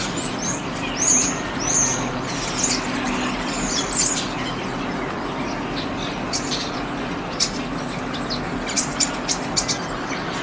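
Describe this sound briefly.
European starlings chattering.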